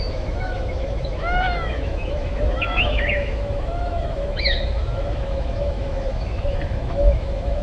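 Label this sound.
animal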